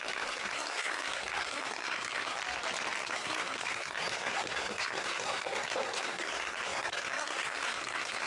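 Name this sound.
audience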